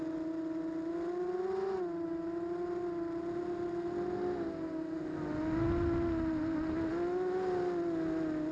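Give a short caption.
ZMR250 racing quadcopter's motors and propellers whining as heard by its onboard 808 #16 keychain camera, the pitch rising and falling with the throttle.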